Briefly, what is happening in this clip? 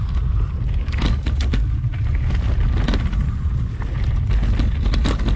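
Wind buffeting the microphone as a steady deep rumble, with frequent clicks and rattles from a mountain bike jolting over the stones of the trail.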